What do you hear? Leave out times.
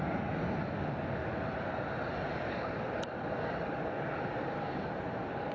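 Jet airliner engines running at the airport, a steady loud rush of noise.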